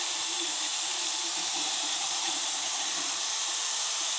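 Motorized dental float (a drill-style power rasp) grinding down a horse's teeth, a steady, even grinding hiss.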